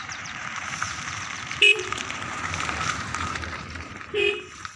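A passing vehicle's rushing noise swells and fades, with two short horn toots about two and a half seconds apart.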